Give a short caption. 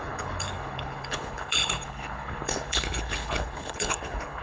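A child eating noodles from a plate with a fork: sharp clinks of the fork against the plate at irregular moments, with chewing.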